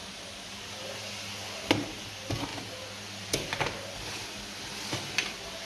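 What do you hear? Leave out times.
Irregular knocks and clatters of an oven door and a metal sheet pan of browned oxtail being handled with oven mitts.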